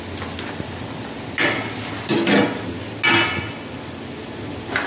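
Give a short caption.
A utensil clinking against an aluminium cooking pot several times, each knock ringing briefly, as the soup is tended.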